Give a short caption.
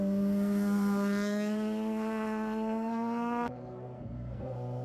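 Motorcycle engines accelerating out of a hairpin bend, each rising steadily in pitch as the bike pulls away. Several bikes are heard in turn.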